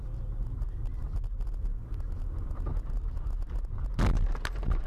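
Car driving, heard from inside: a steady low rumble of road and engine noise, with a burst of sharp knocks or bangs about four seconds in.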